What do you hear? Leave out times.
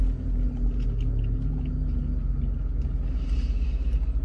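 Low steady rumble of a parked car idling, heard inside the cabin.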